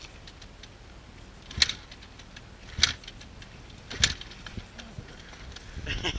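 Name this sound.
dirt bike kickstart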